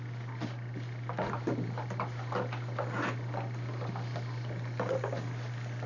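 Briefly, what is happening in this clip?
Scattered soft clicks and rustles of pants fabric being smoothed and lifted on an ironing board, and a steam iron being moved and set down, over a steady low hum.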